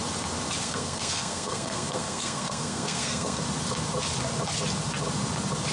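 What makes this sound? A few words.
playing cards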